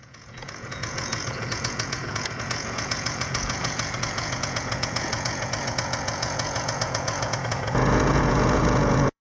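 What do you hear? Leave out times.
Paramotor engine running steadily with a fine, even pulse.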